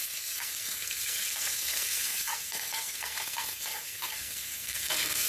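Diced bell peppers, onion and carrot sizzling in hot oil in a wok, with a spatula scraping and clicking against the pan as they are stirred. The sizzle swells near the end.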